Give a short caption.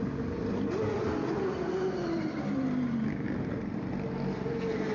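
Stock car racing engines running in the pit lane, several at once. Their pitch keeps rising and falling as cars rev and drive past.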